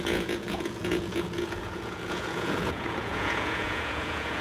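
Loud countertop blender motor running at speed, blades chopping beetroot, apple, carrot and water into a thick puree. The sound shifts about three seconds in as the mix loosens under the tamper.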